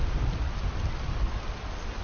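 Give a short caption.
Steady rainfall hissing.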